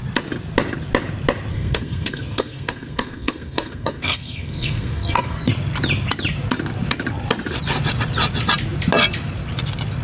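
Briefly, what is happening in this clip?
Cleaver chopping through a whole fish on a wooden chopping board.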